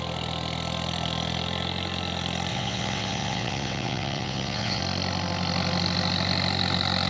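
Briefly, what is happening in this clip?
Case IH tractor's diesel engine running steadily as the tractor tills a flooded paddy field, getting louder as it comes nearer.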